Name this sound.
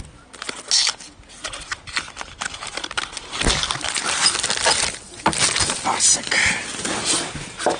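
plastic packaging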